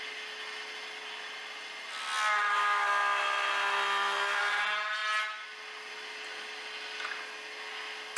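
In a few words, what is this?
jointer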